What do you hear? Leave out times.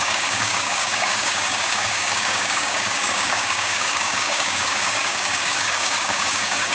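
Small waterfall running over rock into a pool: a steady rush of water.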